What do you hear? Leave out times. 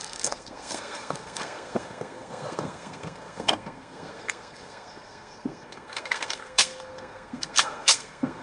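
Pistol shots on an outdoor range.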